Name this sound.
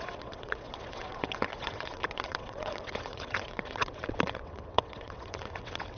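falling snow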